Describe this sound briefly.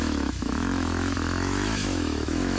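Dirt bike engine running hard under load on a rough forest trail, with knocks and clatter from branches and stones hitting the bike.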